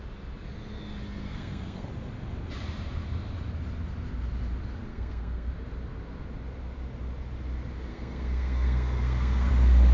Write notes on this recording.
Next to the factory, traffic sound